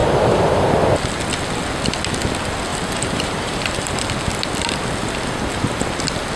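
Campfire of burning logs crackling: a scattering of sharp pops and snaps, about seven over several seconds, the loudest about two seconds in and about four and a half seconds in. A soft steady hiss stops about half a second in.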